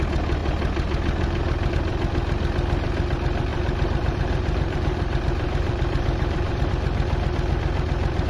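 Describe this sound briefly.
Steady engine drone of a miniature tractor.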